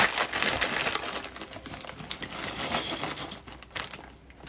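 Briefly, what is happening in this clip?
Thin plastic Lego parts bag crinkling as hands rummage in it and shake it out, with the small plastic bricks rattling onto the pile. It comes in bursts.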